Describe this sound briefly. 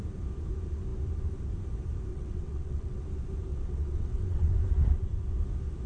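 Running noise inside the cabin of a Seibu 001 series Laview limited express electric train.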